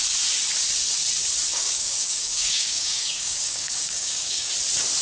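Water spraying from a garden hose onto a wet tiled floor: a steady high hiss.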